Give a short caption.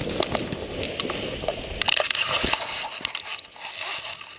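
Pine branches rustling, scraping and snapping against a paraglider pilot and his harness as he sinks through the treetops in a tree landing, with many sharp cracks.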